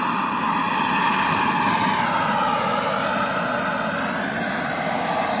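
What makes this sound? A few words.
propane torch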